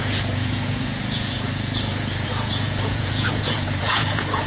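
A Boerboel and a Serbian defense dog play-wrestling on grass: scuffling, paw steps and breathing, with one short sharp noise about four seconds in as they rear up against each other. A steady low hum runs underneath.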